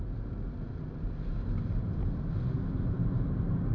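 Steady road and tyre noise inside the cabin of a moving VW Jetta, a low drone that grows slightly louder toward the end. The driver puts the loud road noise down to too little soundproofing in the floor pan.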